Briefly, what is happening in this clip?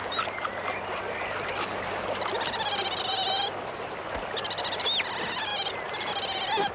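Animal calls.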